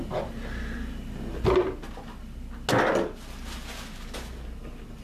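Cardboard box being handled and rummaged through: a sharp knock a little under two seconds in, then a short papery scrape as a cardboard card is pulled out, with a few lighter handling clicks.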